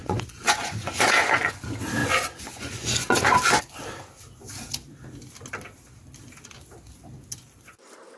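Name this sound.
hand tool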